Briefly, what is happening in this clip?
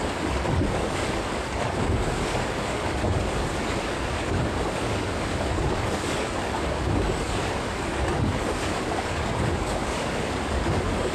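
Archimedes screw hydro turbine turning, with water rushing and churning as it pours out of the screw into the river channel. The steady rush carries frequent short, irregular splashes.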